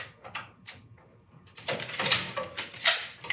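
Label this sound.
tape measure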